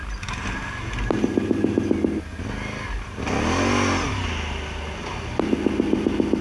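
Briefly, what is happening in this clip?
An ATV engine running low and steady.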